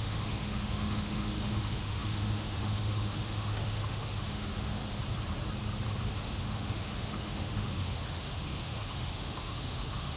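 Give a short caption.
Steady background hiss.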